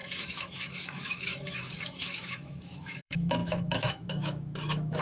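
A metal utensil scraping thick condensed-milk cream out of an open tin can, first as a run of rubbing scrapes. After a brief break about three seconds in, it gives a quick series of sharp taps and clinks against the can and bowl.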